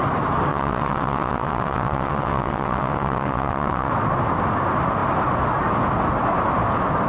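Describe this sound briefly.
Iguazú Falls at close range: a loud, steady rush of falling water that stays the same throughout.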